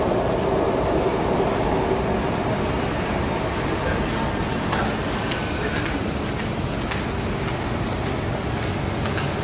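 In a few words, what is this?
metro train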